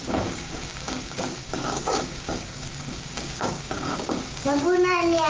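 Steel spoon stirring and scraping a tempering of peanuts, onion and green chillies that is sizzling in oil in an aluminium kadai, with scattered sharp clicks of the spoon against the pan.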